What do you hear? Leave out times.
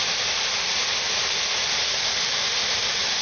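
Water gushing through an opened paddle in a wooden canal lock gate into the lock chamber: a loud, steady rush.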